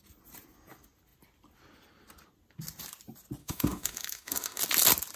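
Foil Yu-Gi-Oh! booster pack wrapper crinkling and tearing open. It starts about two and a half seconds in, after a nearly quiet start with a few faint clicks, and is loudest near the end.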